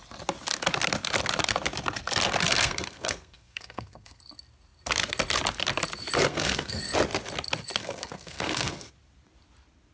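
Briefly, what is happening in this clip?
Loud crinkling and rustling close to the microphone.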